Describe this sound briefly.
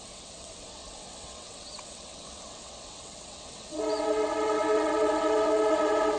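Passenger train approaching with a faint, steady running noise.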